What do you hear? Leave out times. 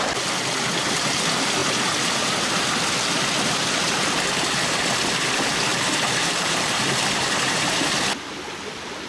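Rushing water of a rocky mountain stream and waterfall, a steady hiss with no distinct events.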